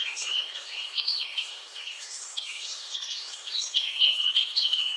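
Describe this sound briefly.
Many small birds chirping and twittering at once in a dense, continuous chorus of short high chirps.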